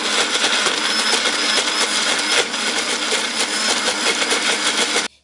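Small personal blender running at full speed, its blades chopping hard chunks of lemongrass, onion, ginger and garlic in oil into a paste, with pieces clattering against the jar. The motor cuts off abruptly near the end.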